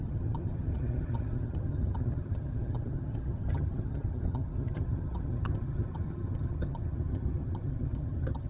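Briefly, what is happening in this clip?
Car cabin noise while driving steadily in third gear: a steady low engine and road drone, with a few faint scattered clicks.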